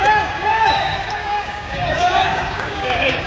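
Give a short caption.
A basketball bouncing on a hardwood gym court during live play, with players' and bench voices calling out.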